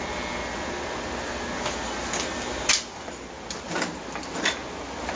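Corded electric hair clippers buzzing, then switched off with a sharp click about two and a half seconds in. A few light clicks and rustles of handling follow.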